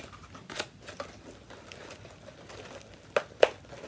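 Stiff dried tissue-paper mask shell being cut to open an eye hole, with light crinkling as it is handled. There are a few faint snips, then two sharp snaps close together near the end, the loudest sounds.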